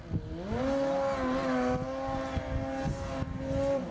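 Snowmobile engine revving up about half a second in and held at high, steady revs as the sled climbs the hill, then dropping off near the end.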